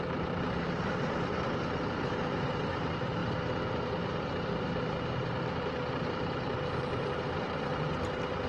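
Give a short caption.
City buses' diesel engines idling, with a low steady hum.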